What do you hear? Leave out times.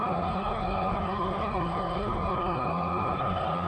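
DJI Phantom quadcopter's electric motors and propellers whining steadily, heard close up from a camera mounted on the drone. The pitch wavers slightly as it manoeuvres, over a low rumbling underneath.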